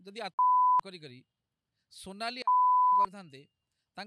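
A censor bleep, a steady mid-pitched beep tone, cuts into a man's speech twice: for under half a second about half a second in, and for about half a second a little before the three-second mark. Each bleep is much louder than the voice and starts and stops abruptly.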